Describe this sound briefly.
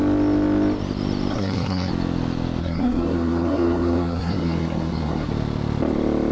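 KTM RC 390's single-cylinder engine through a full-system Akrapovic exhaust, under way. It rises in pitch under throttle and drops back sharply several times, as with gear changes.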